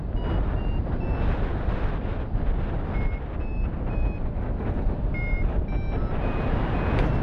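Hard rushing wind noise on the microphone in flight, with a hang-glider variometer's short beeps repeating about two a second and changing pitch from beep to beep. The beeping is the vario signalling that the glider is climbing.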